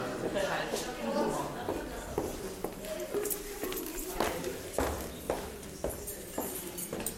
berlin, rütlistraße: rütli-schule - the city, the country & me: rütli school
polling place in a classroom of the famous rütli school
the city, the country & me: february 13, 2011
Berlin, Deutschland, 13 February 2011